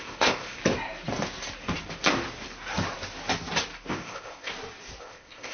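Cardboard box being opened: an irregular run of scrapes, rustles and knocks as the flaps and a large cardboard lid are pulled back, with some echo from the room.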